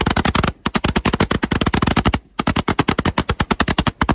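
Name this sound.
firework cake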